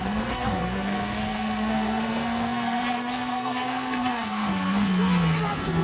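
Small rally car's engine held at high revs as it slides on dirt, the note climbing a little in the middle and dropping back about four seconds in.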